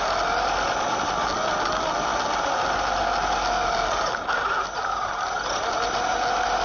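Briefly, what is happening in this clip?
Axial Wraith RC rock racer's electric motor and two-speed gearbox (set on high) whining as it drives, the pitch rising and falling with throttle and speed and dipping briefly several times when the throttle eases off. Heard close up from the car's on-board camera.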